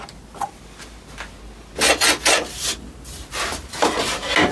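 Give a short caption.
Aluminium bench dogs set into the holes of an MDF bench top, giving a string of sharp clicks and knocks.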